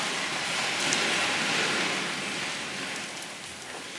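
A church congregation rising to its feet from the pews: a sudden, dense rustle and shuffle of many people standing at once, which slowly dies down.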